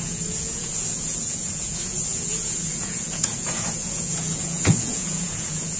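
Laptop keyboard keys pressed to test them: a few light clicks, then one sharper, louder click about four and a half seconds in, over a steady high hiss and a low hum.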